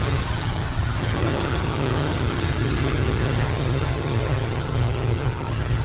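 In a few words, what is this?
road traffic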